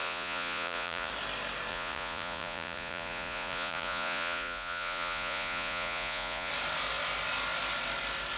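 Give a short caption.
Two Hypervolt handheld percussion massagers running at their highest setting, level 3, hammering on a patient's back muscles. A steady motor whir with a low rapid pulsing that shifts as the heads press into the muscle.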